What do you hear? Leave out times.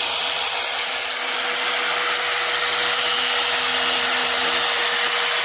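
Handheld electric polisher with a small foam pad running at a steady whine while buffing a plastic headlight lens with polish.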